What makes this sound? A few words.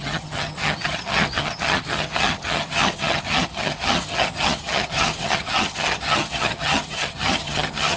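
bow saw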